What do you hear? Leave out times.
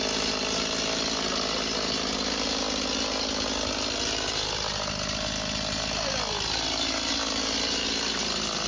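A two-stroke chainsaw runs steadily.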